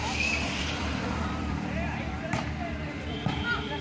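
A volleyball struck by hand twice, about a second apart, with the second hit the louder one. Voices from the players and spectators carry on underneath.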